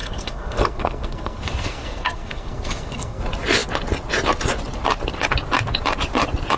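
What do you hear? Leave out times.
Close-miked chewing with many sharp, irregular wet mouth clicks. A wooden spoon stirs, scrapes and knocks in a glass bowl of food.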